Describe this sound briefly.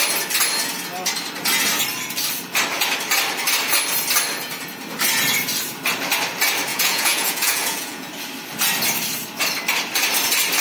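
Automatic CNC ring-making machine straightening and bending steel bar into stirrup rings, with metallic clinking and clatter as the bent rings fall onto the pile of rings.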